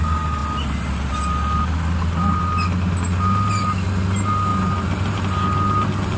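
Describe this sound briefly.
Caterpillar D6R bulldozer's diesel engine running steadily, with a few sharp clanks.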